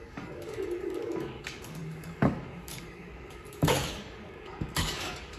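A few sharp knocks over a low indoor background hum: one about two seconds in, a louder one about a second later, and a third near the end.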